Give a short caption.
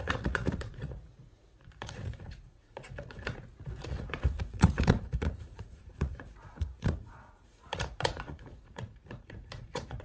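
Irregular clicks, knocks and rustling of things being handled at close range, coming in uneven clusters.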